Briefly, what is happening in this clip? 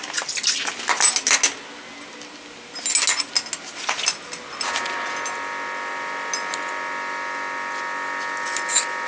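Pieces of forged steel clinking and knocking as they are handled and set down, in a scattered series of sharp metallic clinks.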